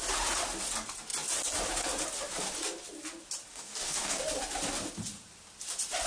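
Taganrog tumbler pigeon cooing in repeated low swells while it turns in courtship display, tail fanned. Short sharp clicks and scuffs fall between the coos.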